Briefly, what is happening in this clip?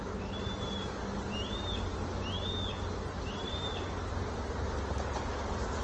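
Honeybees buzzing around an open hive, a steady hum.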